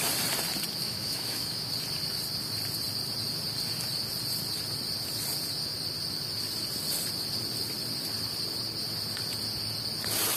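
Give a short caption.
Steady, faint high-pitched drone of insects in the forest.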